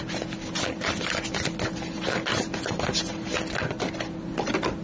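Tarot cards being handled: a deck held in the hand and cards slid off and laid on the spread, giving irregular soft clicks and flicks of card stock that thin out near the end.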